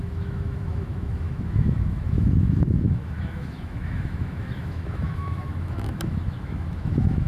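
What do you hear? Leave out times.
A dog barking.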